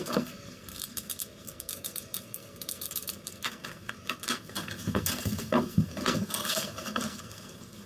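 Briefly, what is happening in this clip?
Galvanized wire mesh (hardware cloth) being handled and cut with tin snips: irregular snips, clicks and metallic rattles of the mesh.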